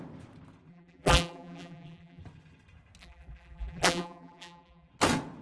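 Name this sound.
revolver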